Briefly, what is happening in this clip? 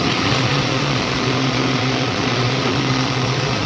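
Truck-mounted borewell drilling rig running steadily while drilling through rock, with a broad hiss of compressed air blowing rock dust and cuttings out of the hole.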